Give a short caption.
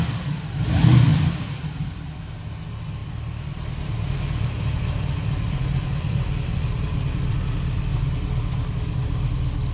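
A 1967 Chevrolet Camaro's engine idling.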